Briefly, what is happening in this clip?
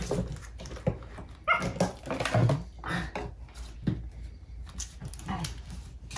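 A pet monkey making a few short calls while its pyjamas are handled, with fabric rustling and small clicks of the suit being fastened.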